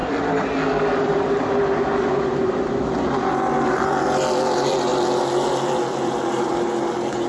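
A pack of race cars at full throttle passing close by, the engines swelling to their loudest about four seconds in as the field goes past, then easing off.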